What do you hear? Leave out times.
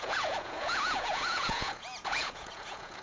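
Traxxas 4x4 Slash VXL RC truck's brushless motor whining up and down in pitch as the truck drives hard over dirt and leaf litter.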